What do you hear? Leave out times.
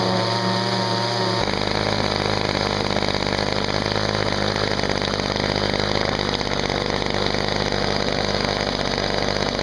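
Ryobi string-trimmer two-stroke engine, rigged as a small boat motor, running hard under load as its propeller churns water in a tub.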